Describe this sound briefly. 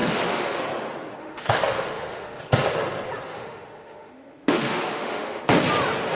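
Aerial firework shells bursting.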